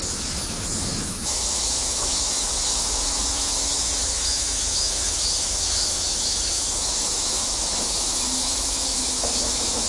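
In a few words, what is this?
insects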